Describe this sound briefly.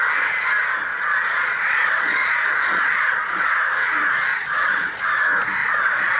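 A large flock of crows cawing without pause, many calls overlapping into one dense din: alarm calling by crows gathered over a fallen, injured crow.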